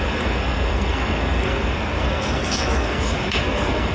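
Steady low room hum with faint small handling clicks, and one sharper click about three and a half seconds in.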